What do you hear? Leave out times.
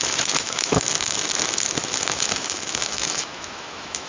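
Birch bark kindling fire crackling and hissing, with frequent sharp pops and snaps.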